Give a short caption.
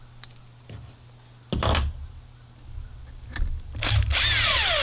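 Cordless drill/driver backing out the fasteners from a diesel air heater's mounting plate during disassembly.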